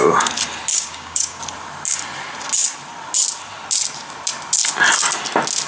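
UK one-penny coins clinking together as they are handled and gathered into a hand. There are about a dozen sharp, separate clinks, roughly two a second.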